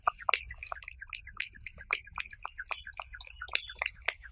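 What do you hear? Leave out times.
A cat eating raw beef with egg yolk, picked up close.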